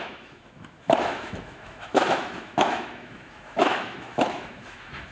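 A padel rally: six sharp pops of the ball struck by rackets and rebounding off the court, about one a second, each ringing with echo in the large hall.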